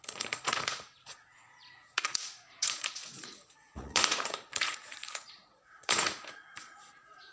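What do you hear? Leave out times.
Wooden dominoes clacking against each other in five or six short bursts as a hand gathers and slides fallen pieces across a tablecloth.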